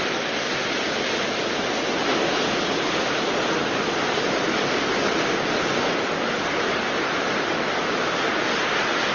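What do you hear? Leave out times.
Ocean surf breaking and washing up a beach: a steady, continuous rush of waves.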